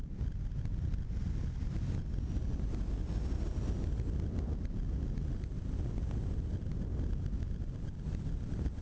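Wind buffeting the camera microphone during a tandem skydive descent: a steady low rumble. A brighter rushing hiss rises near the end.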